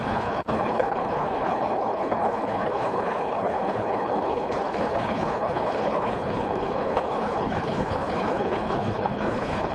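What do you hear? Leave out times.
Interior running noise of a JR East 209 series 2100-subseries electric commuter car (209-2125) travelling steadily between stations. A constant rumble of wheels on rail carries a faint high whine and occasional light clicks over rail joints.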